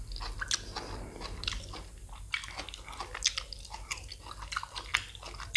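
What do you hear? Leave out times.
Close-up chewing and wet mouth clicks of a person eating mutton curry by hand, with a few louder, longer mouth noises scattered through.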